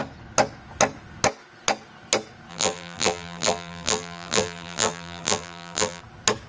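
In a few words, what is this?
hammer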